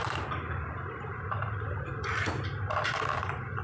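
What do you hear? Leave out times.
Plastic marker pens, pens and scissors being put one by one into a paper pen holder on a tabletop: irregular clicks and clatters.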